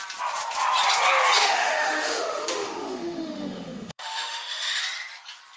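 An electric motor winding down, its whine falling steadily in pitch for about four seconds before it cuts off abruptly. A fainter whine follows.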